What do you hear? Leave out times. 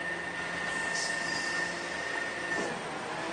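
CCC Amrep front-loader garbage truck running with its hydraulic packer system, giving a steady mechanical hum with a thin high whine.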